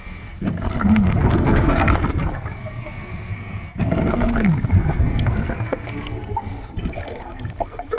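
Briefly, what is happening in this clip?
Scuba diver breathing through a regulator underwater.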